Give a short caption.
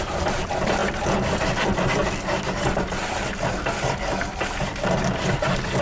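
Grill brush scrubbing back and forth over the cooking grate of a Weber Summit Charcoal Grill: a continuous rapid scraping rasp.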